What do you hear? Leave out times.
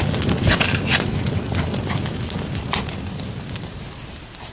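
Close-up paper-crafting sounds: paper and sticker sheets crinkling and rustling, and small scissors snipping through paper, with many small clicks and crackles.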